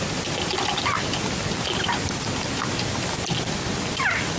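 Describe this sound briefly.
Holland lop rabbit pulling hay from a hay rack and chewing it.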